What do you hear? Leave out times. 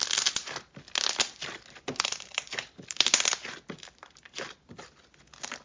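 Thick, glossy slime being squeezed and kneaded by hand, giving clusters of crackly bubble pops.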